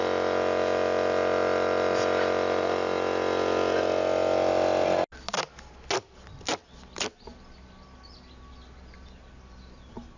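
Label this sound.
air pump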